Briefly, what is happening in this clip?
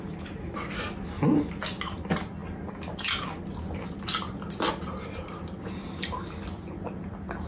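Close-miked chewing of steak and mashed potato, with wet mouth sounds and scattered sharp clicks of a fork against a ceramic plate. A faint steady low hum runs underneath.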